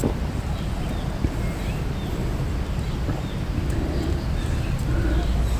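A man drinking water from a plastic bottle in gulps, over a steady low rumble, with a short, sharper sound near the end.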